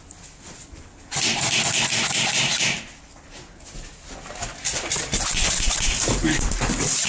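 Airsoft electric guns firing rapid bursts: a fast run of sharp clicks. A first burst comes about one and a half seconds in, and a longer stretch of firing starts at about five seconds.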